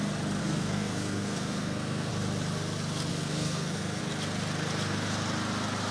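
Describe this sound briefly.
Honda HRX217VKA walk-behind lawn mower's engine running steadily while cutting grass.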